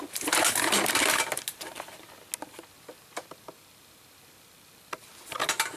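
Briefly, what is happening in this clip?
Handling noise of a handheld video camera being fitted onto a tripod: irregular clicks, knocks and scraping.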